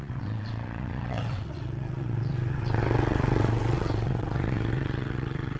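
A motor engine running steadily with a low hum, swelling to its loudest about three to four seconds in and then easing off a little.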